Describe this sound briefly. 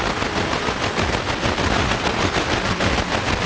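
FM radio static from a Sony XDR-F1HD tuner parked on a frequency with no usable signal: a steady hiss full of dense, rapid crackling.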